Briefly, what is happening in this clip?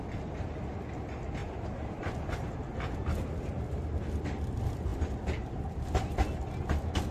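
A miniature ride train running, heard from aboard: a steady rumble of wheels on track, with irregular sharp clicks and knocks as the wheels cross rail joints and the carriage rattles.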